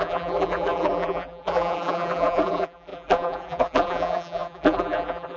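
Skateboard wheels rolling hard over stone paving, broken by sharp clacks of the board's tail popping and the deck landing. The rolling cuts off and comes back abruptly a couple of times.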